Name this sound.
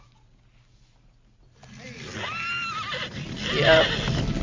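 horse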